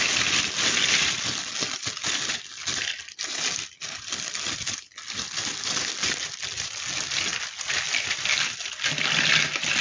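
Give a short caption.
Clear plastic bag crinkling loudly and continuously as it is handled.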